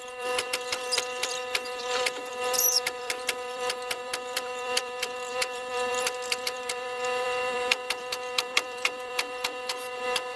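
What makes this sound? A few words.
staple gun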